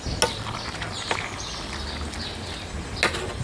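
Metal spoon clinking against a stainless-steel pot while stirring: a few sharp, separate knocks, the two loudest close together near the end.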